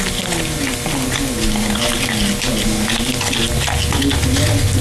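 Bondo body filler being stirred in a mixing bowl, its resin and hardener being worked to an even colour: quiet, irregular sticky scraping and small clicks. A low hum comes in a little before the end.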